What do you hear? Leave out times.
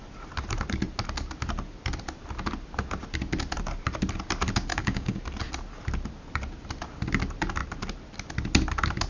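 Continuous typing on a ProtoArc XK01 tri-fold Bluetooth keyboard: a fast, dense run of light clicks from its low-profile plastic X-switch keys, with a couple of brief pauses.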